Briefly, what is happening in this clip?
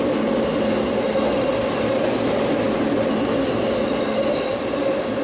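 Electric commuter train running into the station alongside the platform.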